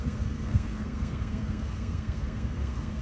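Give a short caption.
Steady low drone of a Boeing 787-10 airliner cabin, with a held hum underneath.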